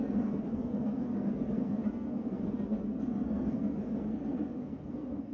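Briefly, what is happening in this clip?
Nagoya Municipal Subway 5050-series train running through a tunnel, heard from behind the driver's cab.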